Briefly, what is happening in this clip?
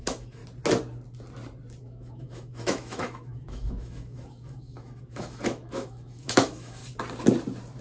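Opening a small cardboard shipping box by hand: a thin metal tool scratching and slicing through the packing tape, with irregular scrapes, rips, taps and rustles of cardboard as the box is worked open.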